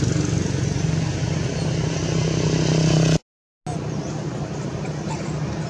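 An engine running steadily with a low pulsing hum. The sound drops out abruptly to silence for about half a second about three and a half seconds in.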